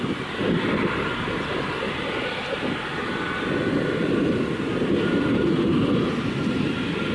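Embraer E190's GE CF34-10E turbofan engines running at low taxi power, a steady low noise with a faint high whine over it.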